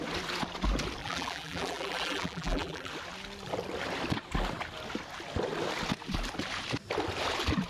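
A wooden pole beating and plunging into sea water, a heavy splashing smack about once a second with spray between strikes. This is fish-herding: the water is thrashed to scare fish into a set net.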